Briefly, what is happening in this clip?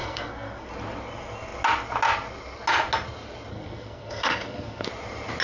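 A steel spoon clinking and scraping against a bowl and a steel saucepan as lumps of jaggery are tipped into the pan: a string of separate clinks and knocks.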